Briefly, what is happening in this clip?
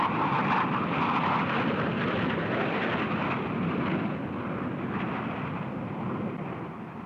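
Thunderbirds' F-100 Super Sabre jets flying over in formation.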